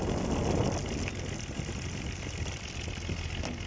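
Fishing boat's engine running steadily, a low hum under a hiss of wind and water.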